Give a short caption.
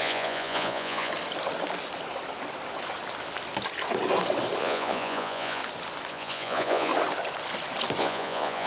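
Moving river water running and lapping against the hull of an open canoe, a steady rushing with a few brief louder splashy swells.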